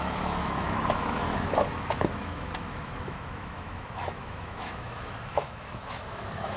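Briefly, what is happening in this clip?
A cleaver chopping into the husk of a young green coconut.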